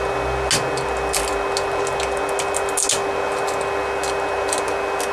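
Printed nylon part clicking as it is gripped and pried off the 3D printer's build plate: a few sharp clicks in the first second and a half and a quick double click about three seconds in, over a steady faint hum.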